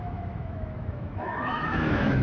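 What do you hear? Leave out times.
A single tone slowly sliding down in pitch.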